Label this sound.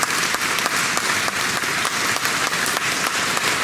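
applause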